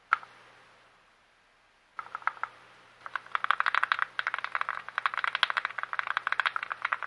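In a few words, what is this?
mechanical keyboard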